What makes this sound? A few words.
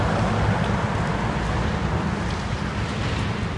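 excavator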